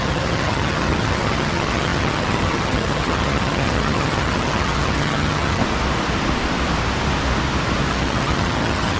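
Steady hiss of rain falling, with a short click near the end.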